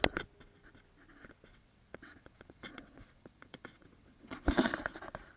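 Handling noise from a small action camera being taken off and set down: a loud rustle with knocks at the start, scattered small clicks, and another rustle about five seconds in.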